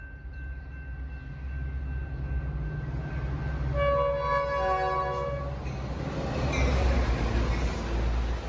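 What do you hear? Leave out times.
Two Metra diesel locomotives hauling an express commuter train through a station without stopping. The engines' rumble builds.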